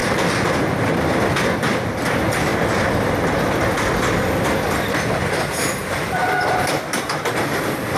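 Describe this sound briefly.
A train running at speed, heard from on board: wheels rumbling and clattering over the rails throughout.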